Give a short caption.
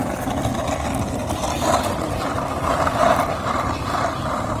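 Skateboard wheels rolling on asphalt, a steady rough rumble that grows fainter as the board moves away.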